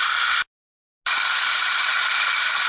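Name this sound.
waterfall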